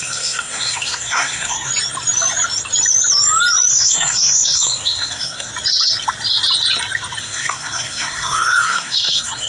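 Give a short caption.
Wild birds calling.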